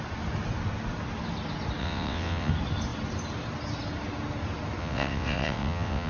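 Steady low outdoor rumble with faint high chirps, and a quick run of sharp clicks about five seconds in as a finger works the crystal set's cat's whisker on the galena crystal.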